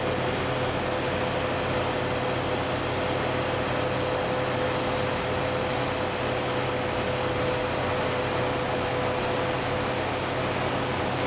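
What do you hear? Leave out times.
Truck-mounted borewell drilling rig running steadily while it drills, a loud constant mechanical drone with a steady high hum, as water and cuttings are flushed out of the borehole.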